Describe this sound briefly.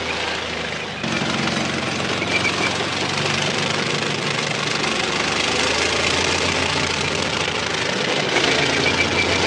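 Column of T-72 tanks driving past: diesel engines running, with the noise of steel tracks on the snowy ground and short runs of rapid ticking.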